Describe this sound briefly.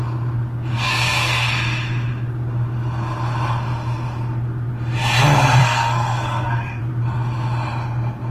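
A man taking slow, deep breaths through a wide-open mouth, drawing air down into the diaphragm in a belly-breathing exercise.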